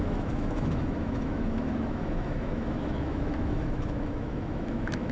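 Shuttle bus running along a city road, heard from inside the cabin: a steady low engine and road rumble, with a few light clicks near the end.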